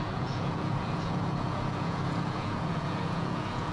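Electric oven's fan running with the grill on: a steady low hum with a fainter higher tone and an even hiss over it.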